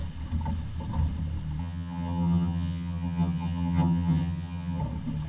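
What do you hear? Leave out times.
Motorboat running across light chop: a steady low rumble of motor and hull, with irregular thumps as the hull meets the waves.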